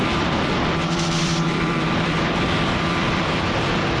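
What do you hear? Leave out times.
Honda CG125 single-cylinder four-stroke motorcycle engine running hard at a steady high pitch during a drag run, with wind gusting on the microphone now and then.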